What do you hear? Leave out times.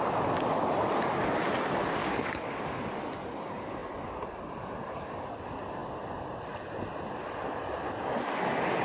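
Small waves washing in and breaking on a sandy shore.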